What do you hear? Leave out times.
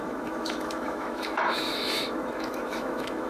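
Close-up eating sounds: chewing and the clicks of a plastic fork against a styrofoam takeout container.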